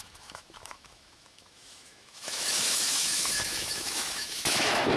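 Loud rustling close to the microphone starts suddenly about two and a half seconds in. Near the end a single shotgun shot cracks out, the loudest sound, fired at a flushed cock pheasant.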